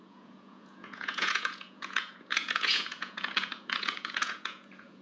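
Typing on a keyboard: bursts of rapid key clicks over a faint steady hum.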